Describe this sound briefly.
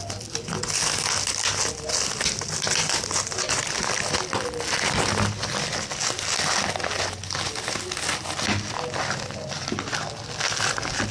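Clear plastic wrap crinkling irregularly as it is peeled off a bowl and crumpled in the hands.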